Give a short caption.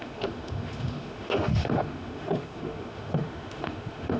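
A spoon knocking and clicking against the side of a bowl while stirring a thick, creamy salad mixture, in about ten irregular knocks.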